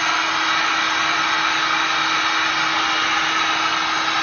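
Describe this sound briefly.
Heat gun running steadily, blowing hot air across wet resin: an even rush of air over a steady motor hum.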